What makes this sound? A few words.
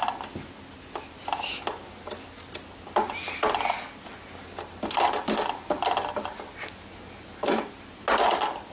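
toy box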